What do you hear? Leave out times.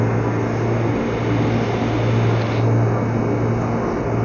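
Steady low mechanical hum.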